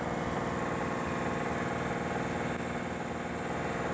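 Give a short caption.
Mitsubishi Shogun engine idling steadily with a steady hum, while a hydrogen carbon-cleaning machine feeds gas into its air intake through a coiled hose.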